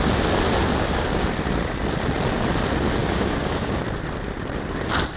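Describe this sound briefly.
Onboard-camera audio from a radio-controlled model plane in flight: a steady rush of wind and motor and propeller noise.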